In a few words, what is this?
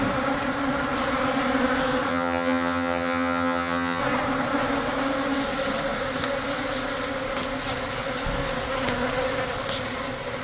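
honey bees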